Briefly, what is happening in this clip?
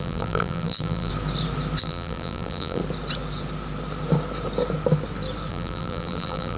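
Scratching and rustling on the dry nest material inside a blue tit nest box as the adult and chicks shift about.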